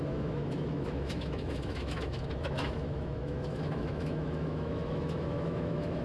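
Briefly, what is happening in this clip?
Rally car's engine running at steady revs, heard from inside the cabin.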